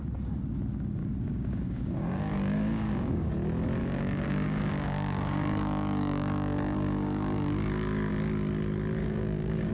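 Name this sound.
ATV engine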